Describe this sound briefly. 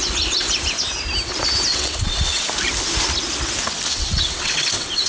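A few short, high bird whistles over irregular low thumps and rustling.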